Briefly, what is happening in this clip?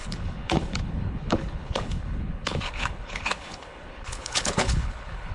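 Dry dead branches and twigs snapping as they are broken by hand and thrown onto a brush pile.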